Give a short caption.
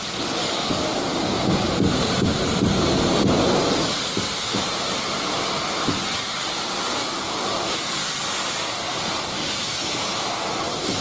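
Steam hissing steadily from SR 34028 Eddystone, a rebuilt Bulleid West Country class steam locomotive, as the train moves slowly.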